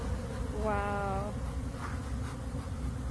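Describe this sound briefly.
Steady buzzing of a large mass of honey bees flying around comb that has been tipped out of a box.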